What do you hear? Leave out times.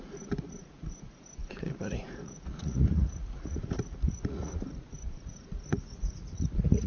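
An insect chirping steadily in the background.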